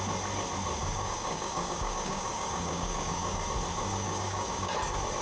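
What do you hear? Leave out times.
Electric stand mixer running steadily, beating Swiss meringue buttercream as melted chocolate is added.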